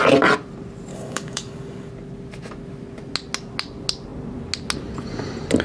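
Small metal lock parts being handled: a brief clatter of metal on metal at the start, then a few scattered light clicks and taps.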